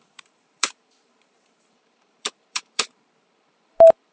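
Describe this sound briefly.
Computer keyboard keystrokes, about nine separate key clicks at irregular intervals while the accounting software is driven from the keyboard.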